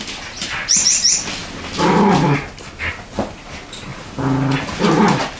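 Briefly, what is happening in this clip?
Small dogs vocalizing at close range.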